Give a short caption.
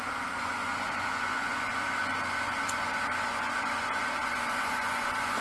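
Steady hum and hiss of a computer's cooling fans, with a few faint steady tones.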